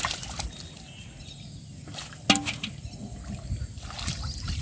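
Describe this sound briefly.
Hands splashing and sloshing in shallow muddy water while grappling with a large fish, with a few sharp wet slaps.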